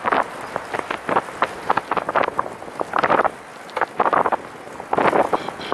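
Riding noise from a recumbent trike moving fast along a paved trail: irregular rushing bursts about once a second over a steady hiss.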